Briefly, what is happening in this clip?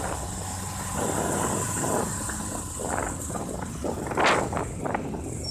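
A motorcycle running along a road, with wind and road noise filling the phone's microphone, a steady engine hum underneath, and a few brief sharp sounds over it.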